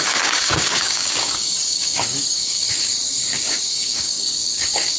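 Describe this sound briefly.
Steady high-pitched drone of forest insects.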